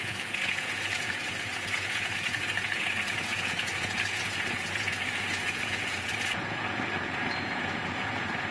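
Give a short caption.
Small bowl cutter running steadily, its blades chopping beef and ice into sausage meat during the cutting stage of Brühwurst making.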